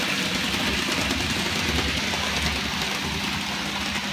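N gauge model locomotive running on the layout at full power, a steady whir of its small motor and gears. The owners put its slow running and ticking down to a possible split gear or dirty contacts.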